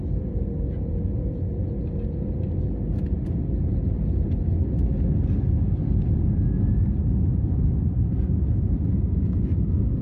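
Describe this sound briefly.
Airbus A320neo cabin noise while the jet rolls onto the runway.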